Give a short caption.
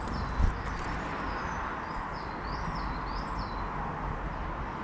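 A songbird singing in two runs of quick, high notes over a steady outdoor background hiss.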